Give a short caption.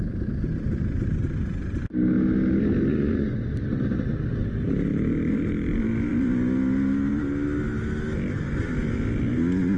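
Off-road enduro dirt bike engine revving up and down as it is ridden over rough dirt and rocky trails. The sound changes abruptly a few times.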